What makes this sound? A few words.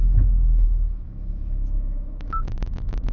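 car engine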